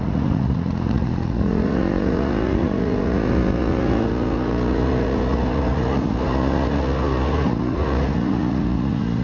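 Off-road motorcycle engine under way, its pitch rising and falling with the throttle: it drops at the start, climbs about one and a half seconds in, and dips sharply several times near the end as the rider shifts or rolls off the throttle.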